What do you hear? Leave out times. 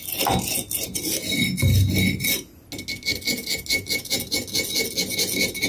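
A small screwdriver tip scraping and picking at caked rust and dirt on an old steel axe head. It starts as scattered short scratches and clicks.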